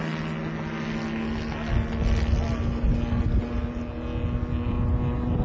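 Radio-controlled model airplane's engine droning steadily in flight overhead. A low rumbling noise joins it about two seconds in.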